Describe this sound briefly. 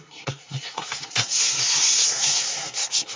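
Hands handling paper on a tabletop: a few rustles and light knocks.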